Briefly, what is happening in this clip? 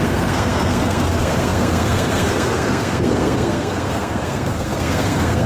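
Tunnel boring machine cutting through the last of the rock wall just before breakthrough: a steady heavy rumble with a hiss, mixed with the spray of water hoses on the rock face.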